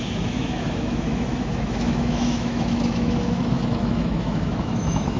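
A London double-decker bus drives up and passes close by, its engine giving a steady hum that drops away about three and a half seconds in as it goes past.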